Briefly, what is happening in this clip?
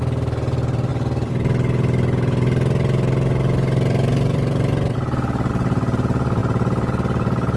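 Fishing boat's engine running steadily again after its breakdown, which the crew put down to an airlock and moisture in the fuel tank.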